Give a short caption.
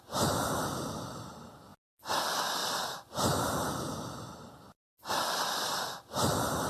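Human breathing played as a steady loop to pace the listener's own breathing.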